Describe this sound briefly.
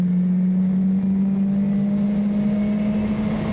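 Race car engine heard on board at steady high revs over a constant rush of noise.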